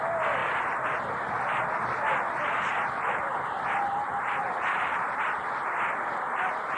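Audience applauding steadily, heard through an old cassette tape recording.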